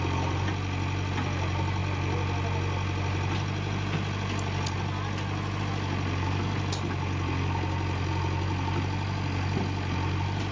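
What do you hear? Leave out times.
JCB backhoe loader's diesel engine idling steadily, with a few faint clicks.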